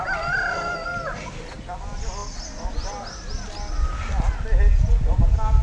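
A rooster crowing once near the start: a single long call that rises, then holds for over a second. A low rumble builds toward the end.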